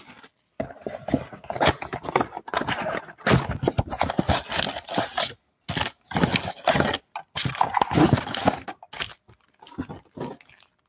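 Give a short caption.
Plastic shrink-wrap and a cardboard box of Donruss Optic football cards crackling and rustling as the box is unwrapped and opened by hand.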